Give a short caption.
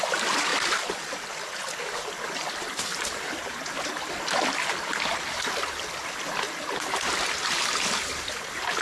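Creek water running and trickling through a beaver dam as it is pulled apart, with scattered splashes and sharp knocks.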